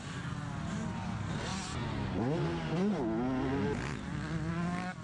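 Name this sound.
dirt bike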